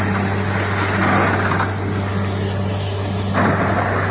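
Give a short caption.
Borewell drilling rig running: a steady engine hum under the loud rush of compressed air and water blowing out of the bore, the sign that the bore has struck water.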